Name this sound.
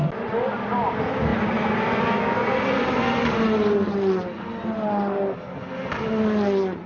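race car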